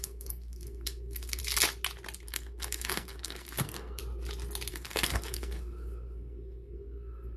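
A foil trading-card booster pack being torn open and its crinkly wrapper handled as the cards are pulled out: a dense run of tearing and crackling over the first five or six seconds, then it goes quieter.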